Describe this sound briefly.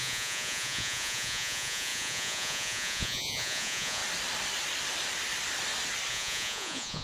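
Electric angle grinder with a flap disc grinding steel.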